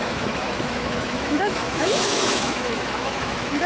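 Several people talking over one another beside a bus, with its engine running underneath. A brief hiss comes about two seconds in.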